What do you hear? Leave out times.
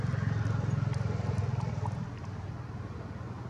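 A motor vehicle's engine running close by.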